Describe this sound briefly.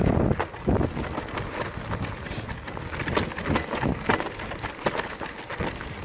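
Electric mountain bike riding down a loose, dry dirt-and-stone trail: tyres crunching over gravel and rocks, with many irregular clicks and knocks from the bike rattling, and a low wind rumble on the microphone.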